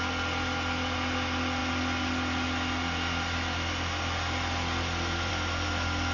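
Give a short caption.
Electric orbital polisher running steadily against car paintwork, a continuous motor whir over a low hum, as a medium-cut polish is worked in on a microfiber pad to refine the marks left by the cutting stage.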